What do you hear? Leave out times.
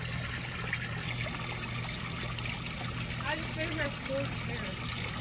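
Steady trickle of running pond water, with a low steady hum underneath.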